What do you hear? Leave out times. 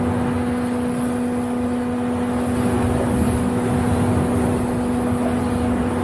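Electric motor and geartrain of a radio-controlled rock crawler whining at a steady pitch as it crawls slowly over rocks, over a low rumble.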